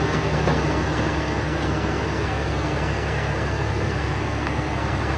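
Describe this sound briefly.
Heavy tow truck's engine running steadily nearby: a low, even drone with no change in pitch.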